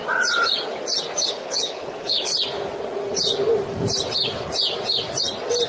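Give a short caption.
Small birds chirping.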